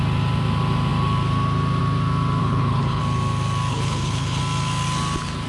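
Sheep-shearing machine running: the overhead shearing gear and handpiece make a steady mechanical hum with a thin, high, steady whine over it.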